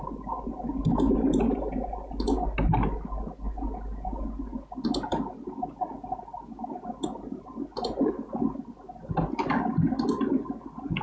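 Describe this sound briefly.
Computer mouse and keyboard clicking at irregular intervals, over faint low background noise.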